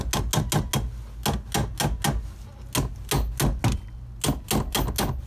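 Rubber mallet tapping the bearing retainer on a VW GTI Mk2 steering column shaft to drive it off: quick, light taps in four runs of five or six strikes each.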